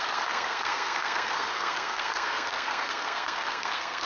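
Audience applauding, a steady dense clapping that eases slightly near the end.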